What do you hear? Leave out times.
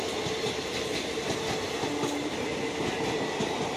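An Indian Railways express passenger train's coaches passing close by at speed: a steady, loud rush of running noise with wheels clattering over the rail joints.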